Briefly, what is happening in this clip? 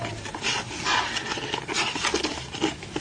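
Pages of a paper rulebook being flipped through by hand: a run of irregular paper rustles and flaps as page after page is turned.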